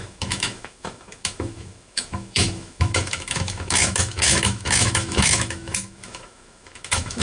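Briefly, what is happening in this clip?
Feliks-M pinwheel mechanical calculator being worked by hand: the crank is turned round several times in a row, giving rattling, ratcheting clicks of the pinwheels and counter gears. The clicking comes in several bursts with short pauses between them, as the multiplication is worked through.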